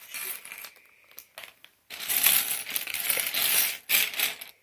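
Thin clear plastic parts bag crinkling as it is handled and emptied, in several bursts with short pauses between, loudest in the middle.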